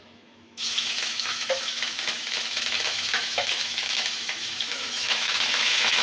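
Onion paste dropped into hot mustard oil in an aluminium kadai: a sudden sizzle starts about a second in and carries on as the paste fries, growing a little louder near the end as it is stirred.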